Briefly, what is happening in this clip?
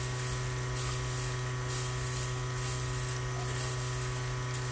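Steady electric hum, one low drone with several fainter steady tones above it, unchanging throughout.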